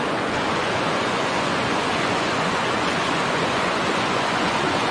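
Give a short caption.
Fast mountain creek rushing over rocks and logs: a steady rush of whitewater.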